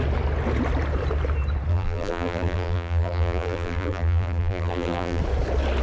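Shallow creek water rushing and splashing close by, with a steady low rumble underneath and one sharp click about two seconds in.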